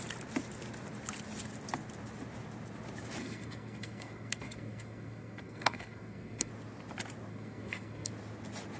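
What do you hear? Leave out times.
Scattered small knocks, clicks and water splashes as the inner-tube kayak outriggers and their PVC arms are handled at the hull, over a steady low hum.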